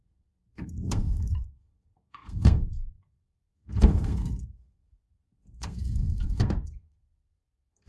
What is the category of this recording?
Sound effects > Objects / House appliances